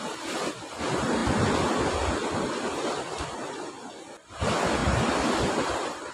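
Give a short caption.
Sea surf washing and breaking against the rocky shore, with wind buffeting the microphone in uneven low rumbles.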